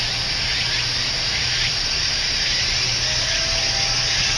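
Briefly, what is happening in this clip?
Steady, high buzzing chorus of summer insects in woodland.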